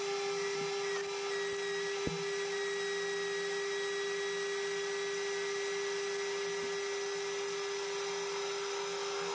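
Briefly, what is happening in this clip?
AL960B metal lathe running steadily with a high-pitched whine while the cutting tool faces a recess into a spinning aluminium flywheel blank, throwing off chips; the tone shifts slightly a few times as the cut goes on.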